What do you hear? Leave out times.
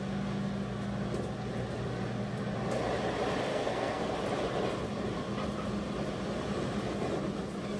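Inside a JR Kyushu 811 series electric train under way.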